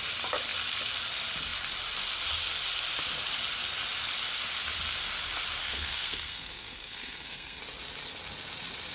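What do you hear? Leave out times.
Marinated chicken thighs sizzling on a barbecue grill.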